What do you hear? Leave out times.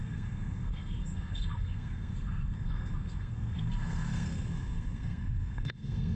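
Steady low rumble of a car driving in town traffic, heard from inside the cabin.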